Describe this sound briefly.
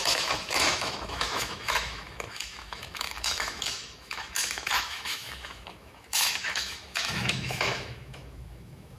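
Protective film and paper wrap being peeled off the back of a new Nothing Phone (2a): a run of crinkles, small rips and clicks as it is handled.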